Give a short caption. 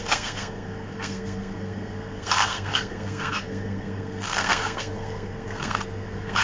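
Kitchen knife chopping parsley on a wooden cutting board.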